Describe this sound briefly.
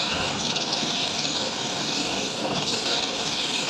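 Homemade bench circular saw ripping rain tree (trembesi) timber: the big blade running loaded through the wood with a steady rasping noise. The sound shifts several times as the cut goes on.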